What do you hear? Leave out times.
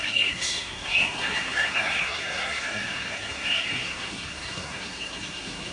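Birds chirping and calling.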